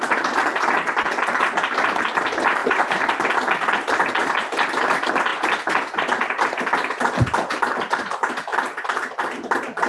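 Audience applause: many hands clapping steadily, easing off slightly near the end.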